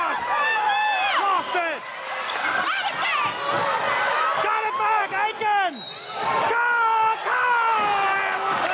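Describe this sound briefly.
Basketball game sounds in a gym: a basketball bouncing on the hardwood court among many overlapping voices of players and spectators, with a few sharp thuds.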